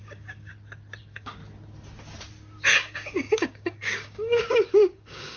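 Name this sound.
laughter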